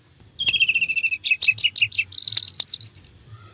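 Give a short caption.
Orange-headed thrush singing in a string of varied phrases: short high whistles mixed with rapid twittering trills, with brief pauses between phrases.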